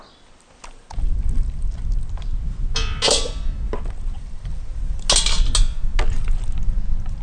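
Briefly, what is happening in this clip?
Raw quail being handled and set into a perforated stainless steel colander: a scattering of knocks and metallic clinks.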